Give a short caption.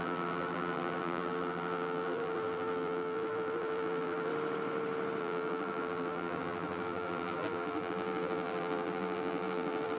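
Heavy trenching machines running steadily under load. First a trencher's engine drones with slightly wavering tones.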